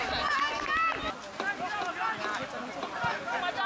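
Several people's voices shouting and calling across a football pitch, overlapping one another, loudest about a second in, with a few short sharp knocks among them.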